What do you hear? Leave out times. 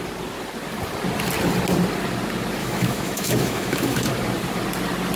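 Refrigerator door and drawers being handled: a handful of sharp clicks and knocks.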